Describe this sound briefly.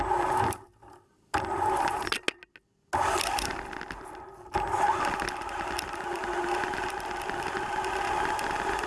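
Traxxas Slash Ultimate RC truck running, with a steady whine and rattle.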